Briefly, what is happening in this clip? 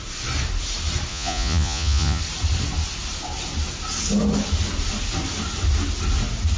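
Scrubbing on a shower's surfaces: irregular rubbing strokes with no steady rhythm.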